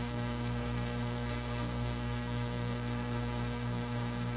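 Steady electrical mains hum with its overtones, unchanging throughout.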